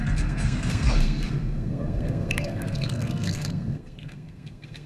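Liquid being poured and dripping into a glass tumbler, with a cluster of light clicks about three seconds in. Under it runs a low steady hum that stops about four seconds in.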